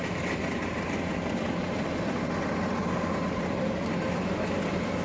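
Kubota combine harvester running steadily while its unloading auger pours threshed grain into a steel trolley, the engine and auger making a constant, even machine noise.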